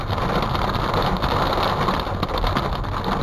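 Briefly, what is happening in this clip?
Heavy rain and hail pelting a car's roof and windshield, heard from inside the car: a dense, steady patter of many small hits.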